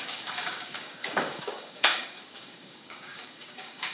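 A few sharp clicks and knocks, the loudest about two seconds in, with fainter ticks near the end.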